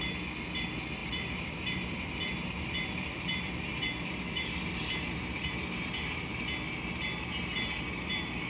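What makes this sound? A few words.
model locomotive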